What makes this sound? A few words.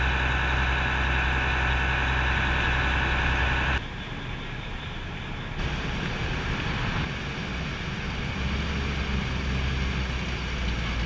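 ferry engine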